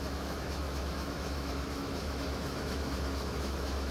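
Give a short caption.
Loud, steady drone of a bulk carrier's engine room with its diesel machinery running: a heavy low rumble under a constant mechanical hum, unchanging.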